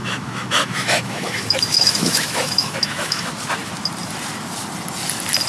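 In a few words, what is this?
dog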